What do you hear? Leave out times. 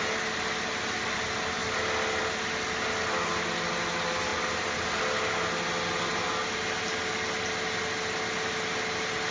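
CNC milling machine finish-cutting a camshaft's lobes on a 4th-axis rotary: a steady spindle whine over the noise of the cutter and flood coolant spraying the part.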